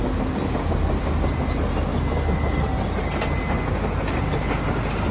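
Crawler bulldozer's diesel engine running steadily, with the rattle and clatter of its steel tracks.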